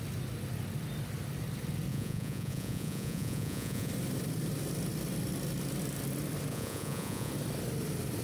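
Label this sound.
rumble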